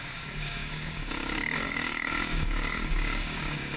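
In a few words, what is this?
motorcycle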